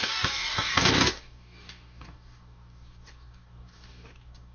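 A Ridgid cordless driver's motor runs with a whine that sags slightly in pitch as it drives a screw into the reassembled drill's housing. It ends in a short, harsh, louder burst about a second in, then stops. Light clicks and knocks of tools being handled follow.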